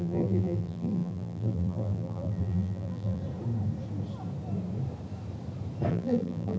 Lion Street, Rye, East Sussex, UK - Windchimes outside the tiny book store
I noticed a bell tower at the top of the street and wanted to hear the clock strike the hour. We wandered up there and noticed the sound of some wind chimes hanging outside a shop marked "tiny book store". It was a very windy day but I managed to get into a corner against the thick church walls to shield my recorder from the worst of the blasts. This gives the recording a bit of a claustrophobic feeling I think, as you can hear sounds reflecting back from a thick stone wall in a confined area. Alas with EDIROL R-09 and its little fluffy wind cover there is not much more to be done other than trying to find a non-windy spot! A pigeon started cooing, some people passed by, chatting, and our paper bag from Simon's pie shop rustled in the wind. The clock struck the hour about three minutes past the hour.